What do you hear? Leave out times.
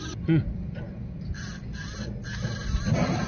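Small electric motor and gearbox of a miniature model tractor whirring as it pulls a loaded trolley, the whirr cutting out briefly again and again.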